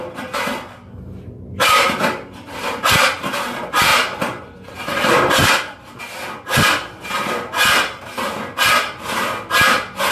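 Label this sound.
handsaw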